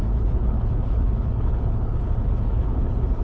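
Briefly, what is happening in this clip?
Steady road and engine noise of a car cruising at highway speed, heard from inside the cabin as a low, even rumble.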